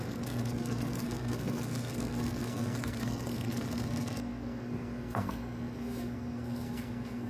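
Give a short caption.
Thick homemade barbecue sauce being stirred with a wooden spoon in a steel pot, wet liquid sounds over a steady low hum.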